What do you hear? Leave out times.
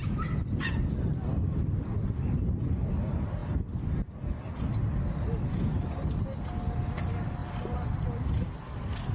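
Steady low outdoor rumble from the show-jumping arena.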